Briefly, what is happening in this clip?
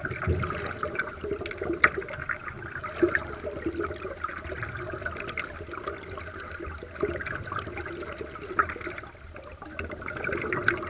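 Water lapping and splashing around a stand-up paddleboard gliding on a calm river, with paddle strokes dipping in the water.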